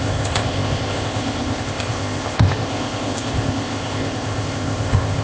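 A steady low background hum with a few scattered clicks from the computer's mouse and keyboard as the drawing is worked. The sharpest and loudest click comes about halfway through.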